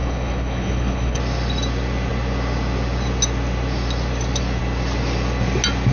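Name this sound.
belt buckle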